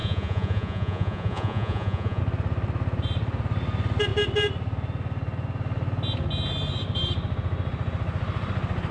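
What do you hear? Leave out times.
Auto-rickshaw engine running with road traffic, heard from inside the open cab. Horns honk over it.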